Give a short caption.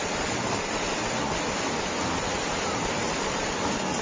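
A dense, continuous barrage of firecrackers and fireworks, so many bangs and crackles at once that they merge into a steady wash of noise with no single blast standing out.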